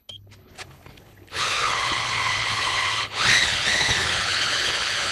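Electric hand blender with a whisk attachment running in thick cake batter for about four seconds, with a brief dip partway through. Underneath, an oven switched on to preheat gives a low steady hum from near the start.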